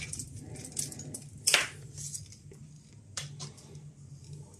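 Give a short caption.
Hand-handling of a dosimeter's extension pole and its fittings: scattered clicks, taps and rustles at irregular intervals as it is turned and moved.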